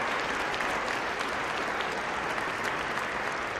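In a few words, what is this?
applause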